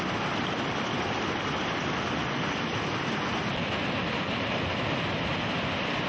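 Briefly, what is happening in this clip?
Fast river rapids rushing steadily.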